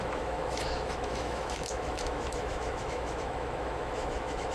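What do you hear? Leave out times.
Steady low background hum with a few faint, short scrapes and ticks.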